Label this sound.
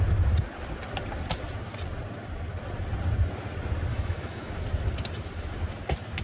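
car engine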